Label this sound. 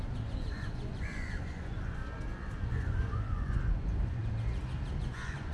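crow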